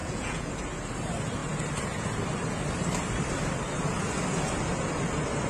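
Steady rushing noise from a street crowd and passing traffic, with wind buffeting the phone's microphone.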